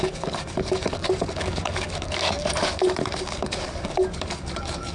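Steel lota being pressed and pushed through warm mashed potato in a steel plate: irregular clinks and knocks of steel on steel, some with a brief metallic ring.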